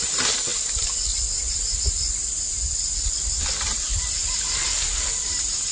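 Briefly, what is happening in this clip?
Steady high-pitched chirring of insects in the surrounding vegetation.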